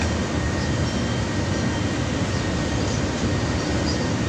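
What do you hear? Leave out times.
Steady low rumbling outdoor noise by a river.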